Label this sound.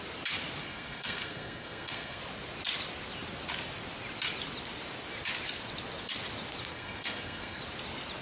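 tool strikes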